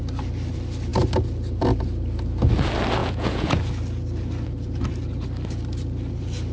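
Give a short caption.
Scattered clicks, knocks and short rustling scrapes of a BMW E90's factory stereo unit being worked out of its dashboard slot, its casing knocking against the plastic trim, over a steady low hum.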